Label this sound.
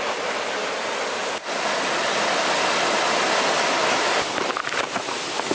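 water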